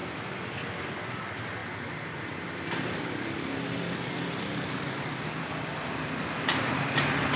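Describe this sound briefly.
Steady road traffic running past.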